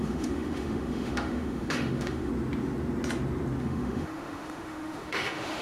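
Light clicks and soft taps of stuffed dried red peppers being laid into a stainless steel pot and hands brushing its metal sides, with a couple of sharper clicks near the end. A low background hum underneath stops suddenly about four seconds in.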